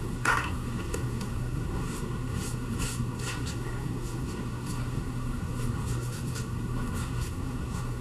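A Spectrum Noir alcohol marker colouring on paper: faint, short scratchy strokes as the felt tip is worked over a flower centre. Near the start there are two sharp clicks about half a second apart, which fit the marker's cap being pulled off.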